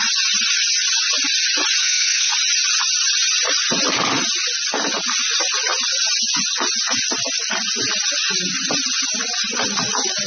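Grated ginger sizzling in hot oil with cumin seeds in a small steel tadka pan, starting as it is tipped in: the tempering stage of the stuffing. A steel spoon stirs and scrapes the pan with scattered clicks, and one sharper knock about four seconds in.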